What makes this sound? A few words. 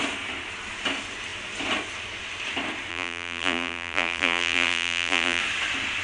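spatula stirring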